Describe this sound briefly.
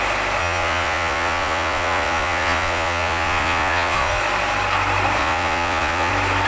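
JCB 3DX backhoe loader's diesel engine running steadily while the backhoe arm and bucket work, with a few short knocks.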